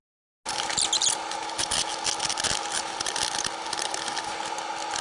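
Scissors cutting through the packing tape along the seam of a cardboard shipping box: an irregular run of snips, clicks and crackles of tape and cardboard, over a faint steady hum. The sound begins after about half a second of dead silence.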